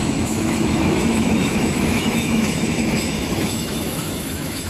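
A Bangladesh Railway diesel locomotive passes close by with its engine drone loudest in the first two or three seconds, then easing as the passenger coaches roll past with wheels clacking over the rail joints.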